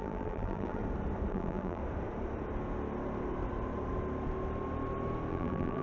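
Kart engine running hard under load, its tone slowly rising in pitch as the kart gains speed, over a loud steady rushing noise.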